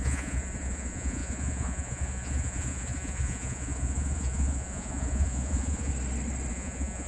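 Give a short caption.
Insects chirring in a steady high-pitched drone, over a steady low hum.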